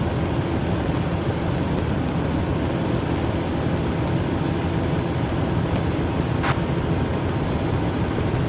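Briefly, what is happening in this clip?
Piper Super Cub's piston engine and propeller droning steadily in cruise flight.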